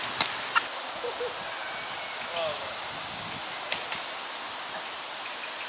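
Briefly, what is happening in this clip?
Outdoor background noise: a steady hiss.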